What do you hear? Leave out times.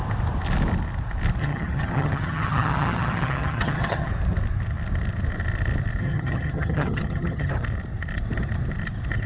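Wind rushing over a GoPro's microphone while riding on a road, with steady rumble underneath and scattered small clicks and knocks.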